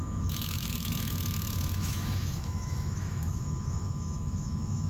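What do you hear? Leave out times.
Crickets chirping in an even, fast-pulsing trill over a low rumble.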